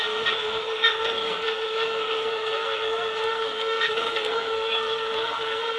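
Boardwalk tram car rolling along with a steady high whine from its drive, with light irregular clicks over the top.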